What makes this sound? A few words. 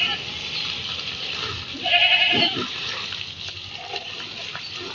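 goat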